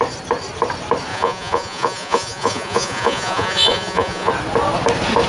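A kitchen knife chopping on a thick round wooden chopping block in a steady rhythm of about three chops a second, each with a brief ringing note.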